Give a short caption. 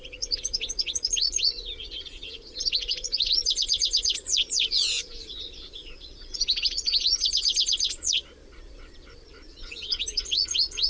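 European goldfinch singing.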